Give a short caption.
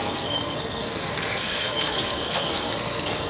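Heavy lathe turning a large steel workpiece: a steady machining noise with a high metallic whine from the cut that comes and goes, and a few sharp clicks.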